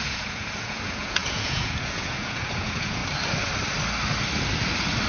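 UAZ 4x4's engine running with its pitch rising and falling, as the vehicle sits deep in pond water and mud, over a steady rush of wind on the microphone.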